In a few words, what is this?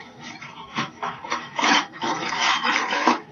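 packaging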